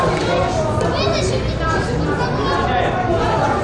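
Overlapping voices of young rugby players and people at the pitchside, shouting and chattering, with one high-pitched call about a second in.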